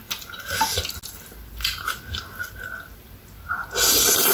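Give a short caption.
Close-miked chewing of stir-fried instant noodles with vegetables, wet with some crunch, broken by about five louder bursts as mouthfuls of noodles go in.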